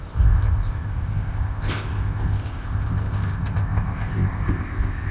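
Steady low rumble that comes in suddenly about half a second in and holds, with scattered small clicks and smacks of a person eating fresh spring rolls over it.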